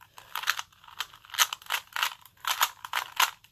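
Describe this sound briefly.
A plastic 3x3 Rubik's cube being turned quickly by hand.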